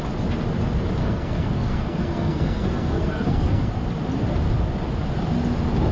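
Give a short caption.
On-board running noise of a Circumvesuviana ETR 211 electric train: a steady rumble of wheels on the rails.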